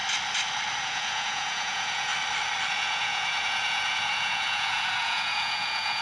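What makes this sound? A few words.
model locomotive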